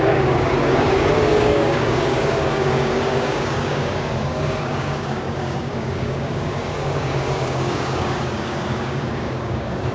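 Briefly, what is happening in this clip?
Several dirt-track race cars' V8 engines running at racing speed around the oval, the engine note rising and falling as the cars accelerate off the turns and pass.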